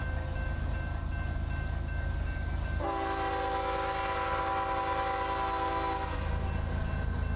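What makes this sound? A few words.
train horn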